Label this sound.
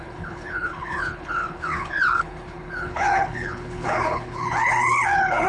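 puppy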